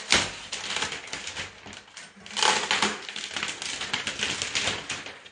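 Clear plastic wrapping film being cut with a knife and pulled away, crinkling and rustling, loudest in two bursts about half a second and two and a half seconds in.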